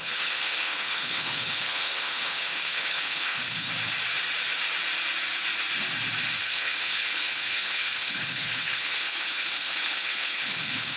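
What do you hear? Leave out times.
Tormach PCNC 1100 mill drilling 17-4 PH stainless with a 1/2-inch TiN-coated HSS twist drill at 300 RPM under a loud steady hiss.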